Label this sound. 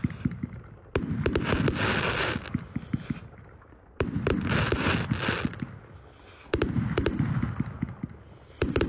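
fireworks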